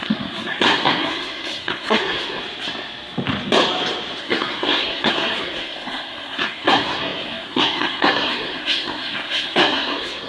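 Tennis rally on an indoor court: sharp pops of the ball off racket strings and court, about one every second or so, each with a short echo from the hall.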